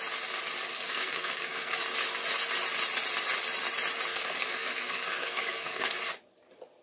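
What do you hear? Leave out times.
Wire-feed welder running flux-core wire.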